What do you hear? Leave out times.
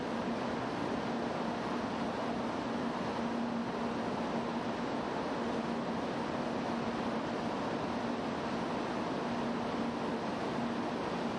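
Steady train hum over a constant rushing noise at a Shinkansen platform. It neither rises nor fades, so it comes from a train standing at the platform rather than from the one pulling away.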